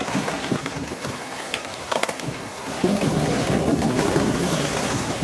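Skateboard wheels rolling on a concrete path, a rough rumble with scattered clicks. The rumble eases off about half a second in and comes back louder about two and a half seconds in.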